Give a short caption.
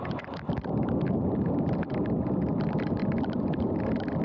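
Heavy rain and tyre spray on wet pavement under a moving Sur-Ron X electric dirt bike, thick with the clicks of raindrops hitting the camera.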